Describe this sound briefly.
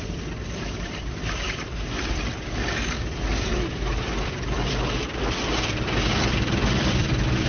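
Automatic car wash spraying water over a car, heard from inside the cabin: a loud, steady rush of water jets hitting the glass and body, with the wash machine's motor hum underneath, growing somewhat louder.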